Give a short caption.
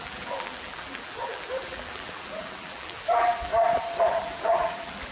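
A dog barking faintly in short bursts of two to four barks, several times, over a steady hiss of light rain.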